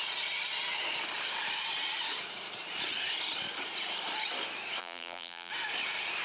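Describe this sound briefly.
Radio-controlled trucks running on a dirt track, their motors giving a high whine that rises and falls in pitch with the throttle.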